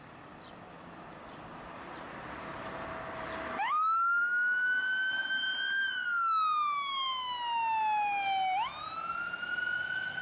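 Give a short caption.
Fire department rescue ambulance pulling out under its own engine.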